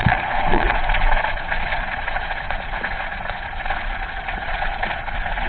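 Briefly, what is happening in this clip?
Underwater ambience picked up through a diving camera's housing: a steady hiss with a faint steady hum.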